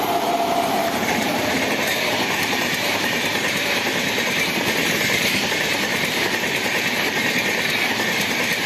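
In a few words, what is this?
train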